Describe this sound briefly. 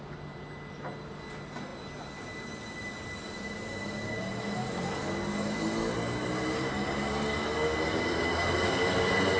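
Thameslink Class 387 electric multiple unit pulling away and accelerating: its traction motors give a whine of several tones that climbs steadily in pitch.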